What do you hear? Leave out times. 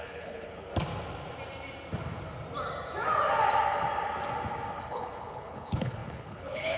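Indoor volleyball being played in a large, echoing gym: sharp smacks of the ball off players' hands and forearms during rallies, mixed with players' shouted calls and chatter.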